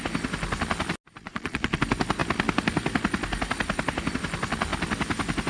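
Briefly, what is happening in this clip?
Helicopter rotor chopping in a rapid, even beat with engine noise beneath.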